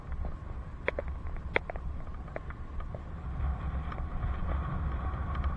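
Bicycle riding on an asphalt path, heard from a helmet camera: a low rumble of tyres and wind on the microphone, with scattered clicks, the loudest just after the start and about one and a half seconds in.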